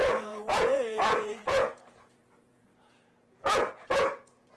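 Dog barking: a quick run of four barks, then two more close together after a pause of about two seconds.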